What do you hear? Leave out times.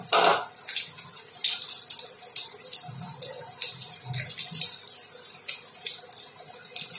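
Snake gourd pieces stuffed with potato and coated in batter sizzling and crackling in hot mustard oil in a frying pan.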